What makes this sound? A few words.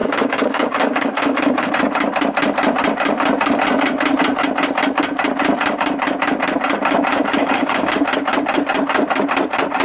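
power hammer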